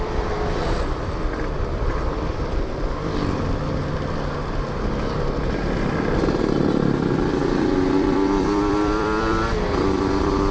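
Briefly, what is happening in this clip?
Motorcycle engine heard from the rider's seat while riding, its revs climbing and dropping back several times as it pulls through the gears, over steady wind and road noise.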